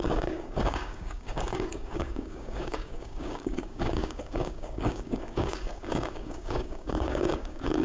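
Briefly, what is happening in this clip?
Close-up crunching and chewing of mouthfuls of crushed, coloured shaved ice, a dense run of irregular crisp crunches.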